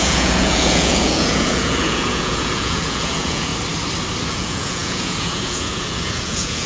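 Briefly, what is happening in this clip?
Road traffic on the adjoining street.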